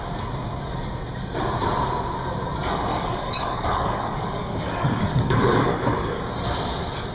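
Racquetball rally: the hollow rubber ball smacks off racquet strings and the court walls every second or two, each hit echoing in the enclosed court.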